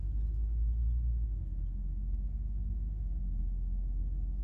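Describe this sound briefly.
Scania CN270UB city bus heard from the driver's cab: the diesel engine runs under way with a steady low rumble.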